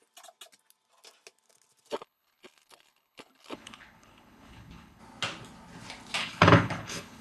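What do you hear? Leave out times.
Aluminium phone-repair clamps knocking and clicking as they are fitted onto the phone.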